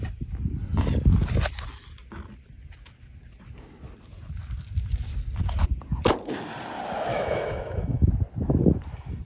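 A single 9mm gunshot, a Liberty Civil Defense round clocked at about 2020 fps, about two-thirds of the way in, followed by an echo that fades over about a second and a half.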